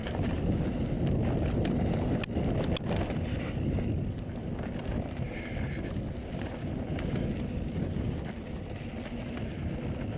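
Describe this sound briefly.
Ibis Mojo mountain bike descending a dry dirt singletrack: steady tyre rumble and wind buffeting on the microphone, swelling and easing with speed, broken by frequent sharp clicks and rattles from the bike over bumps.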